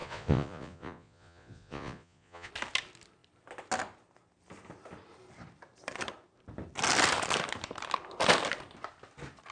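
Workshop handling noises: scattered clicks and knocks of tools and small parts being picked up and set down, with a longer stretch of plastic crinkling a little past halfway.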